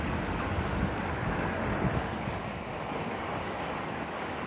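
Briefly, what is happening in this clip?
Steady background hum of city traffic and rail-yard ambience.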